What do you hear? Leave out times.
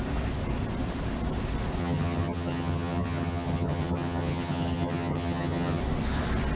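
Train running at about 120 km/h, heard from inside the driver's cab: a steady low rumble and rush with a faint constant hum.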